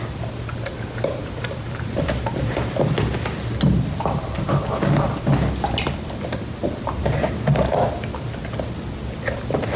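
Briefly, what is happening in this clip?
Great Dane puppy chewing a raw carrot: faint, irregular crunches and wet clicks of teeth on carrot.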